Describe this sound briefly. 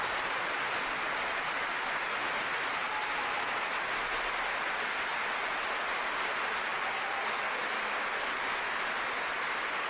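Theatre audience applauding.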